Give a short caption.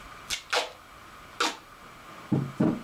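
Duct tape being pulled off the roll and torn in three quick rips.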